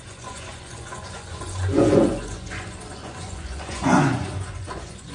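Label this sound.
water dispenser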